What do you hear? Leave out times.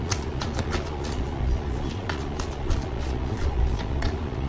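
A deck of tarot cards being shuffled by hand: a run of irregular card clicks and flicks, over a steady low hum.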